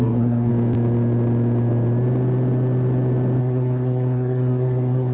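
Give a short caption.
Model airplane's motor and propeller droning steadily at a constant throttle, recorded on board.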